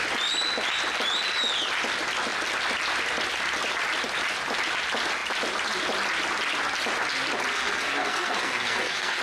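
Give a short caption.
Audience applauding steadily after a dance performance.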